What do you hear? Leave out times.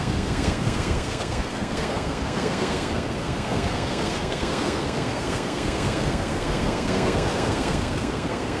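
Rough inlet water and boat wakes rushing steadily, with wind buffeting the microphone and the faint hum of outboard-powered boats running past.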